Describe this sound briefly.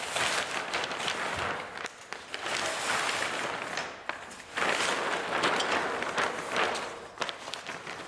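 Fabric skin of an ultralight's vertical stabilizer rustling and swishing in long waves as it is pulled over the tube framework.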